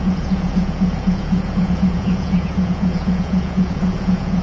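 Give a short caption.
Diesel engine of a stopped passenger train idling: a steady low throb with a fast, even pulse.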